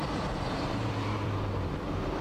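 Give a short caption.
Car engine and tyre noise heard from inside the cabin while driving, a steady low drone.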